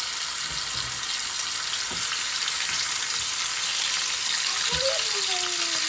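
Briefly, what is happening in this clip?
Food frying in a pan, a steady high sizzle.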